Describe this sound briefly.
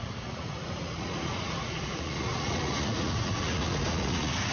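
Airbus A320-232 jet airliner with IAE V2500 turbofan engines, running steadily as it touches down and rolls out along the runway.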